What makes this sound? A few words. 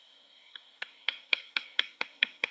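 wood knocking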